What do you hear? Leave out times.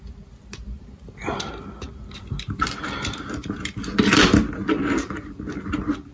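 Plastic building bricks being handled and pressed together: scattered small clicks and rattles.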